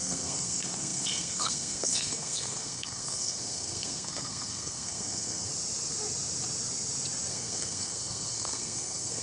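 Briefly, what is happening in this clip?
A steady, high-pitched insect chorus.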